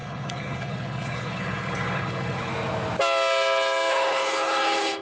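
Approaching diesel freight locomotive running with a steady low engine rumble. About three seconds in, its multi-chime air horn sounds one loud, sustained blast of about two seconds, which cuts off sharply.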